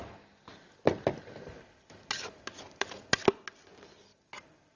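Knocks and clinks of a large stainless steel mixing bowl and a spatula being handled on a countertop: a handful of sharp knocks about a second apart, the loudest at the very start.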